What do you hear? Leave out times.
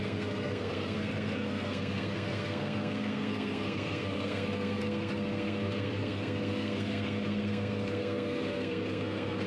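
A motor running steadily: a continuous low hum with a few held tones that shift slightly in pitch now and then.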